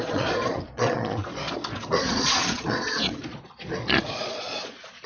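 Pigs grunting in short, irregular bursts, with a louder, shriller call about two seconds in.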